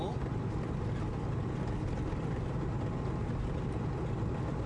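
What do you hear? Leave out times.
Semi-truck engine and road noise droning steadily inside the cab at highway speed.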